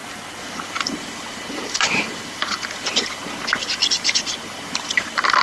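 Wet sandpaper being rinsed by hand in a metal bucket of water: faint scattered splashes, clicks and taps, with a sharp tap about one and a half seconds in and a quick cluster near the end.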